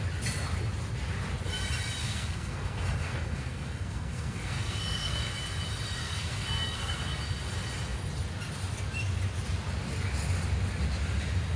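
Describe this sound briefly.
Double-stack intermodal container train rolling past: the well cars give a steady heavy rumble with wheel noise.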